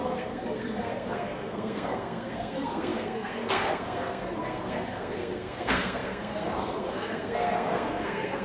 Newport, Isle of Wight, UK - Art centre cafe noise
ambient cafe noise, many indistinct conversations, occasional sound of coffee machine and crockery, heavy rain outside. H2n recorder.